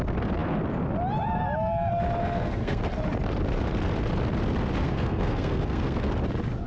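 Wind buffeting the microphone over the steady roar and rattle of an RMC topper-track wooden roller coaster train running at speed, with a rider's gliding scream about one and a half seconds in.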